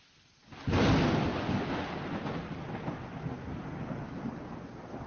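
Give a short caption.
Thunderstorm: faint rain hiss.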